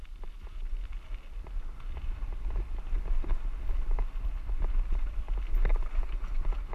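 Wind rumbling on a helmet camera's microphone during a bicycle ride down a bumpy dirt track, with frequent small knocks and rattles from the bumps and one louder knock about six seconds in.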